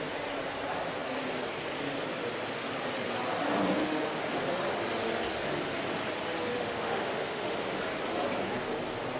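Large-room ambience: a steady hiss with faint, indistinct voices murmuring under it.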